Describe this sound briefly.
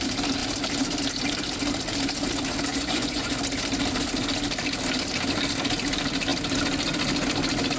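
Washing-machine motor spinning with a steady hum, over a continuous hiss of water spraying inside the plastic bottles. The sound holds even and unbroken throughout.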